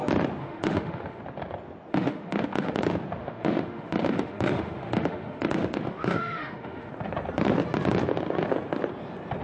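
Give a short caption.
Aerial firework shells bursting in quick succession, a string of sharp bangs and crackle.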